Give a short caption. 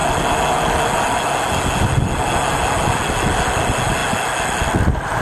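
Wind rushing over a bike-mounted camera's microphone while riding at speed, with tyre and road noise and a few low buffeting gusts.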